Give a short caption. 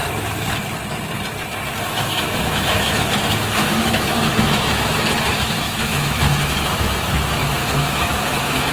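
Hornby Dublo model tank locomotive running on tinplate three-rail track with two coaches in tow, with a steady motor whirr and wheel rattle.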